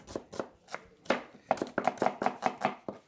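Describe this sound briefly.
Knife slicing red onion on a wooden cutting board.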